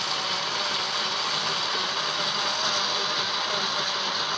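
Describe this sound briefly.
Electric countertop blender running steadily at full speed, whirring through liquid cake batter.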